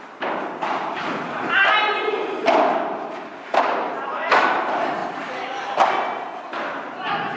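Padel rally: a padel ball is struck by solid rackets and rebounds off the court's glass walls, giving a series of sharp knocks about once a second, each echoing in a large hall.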